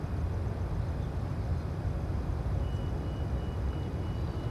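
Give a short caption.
Steady low outdoor rumble, such as distant motors make.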